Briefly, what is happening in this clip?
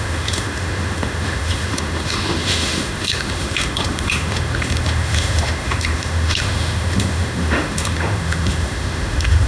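A person chewing raw fish sashimi close to the microphone: irregular wet mouth clicks and smacks, a few sharper than the rest.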